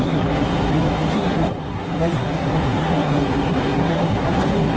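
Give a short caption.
Okuma LFS15-2SP twin-spindle CNC turning center running under power.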